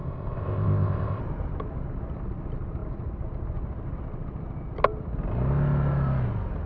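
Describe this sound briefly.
Motorcycle engines running and revving.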